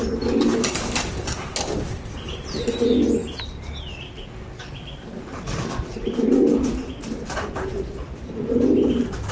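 Domestic pigeons cooing: four low, throbbing coos a few seconds apart, with a brief high chirp about two and a half seconds in.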